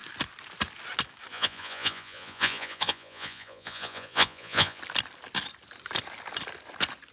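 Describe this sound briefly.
Small metal hand hoe chopping into soil and weeds between onion plants.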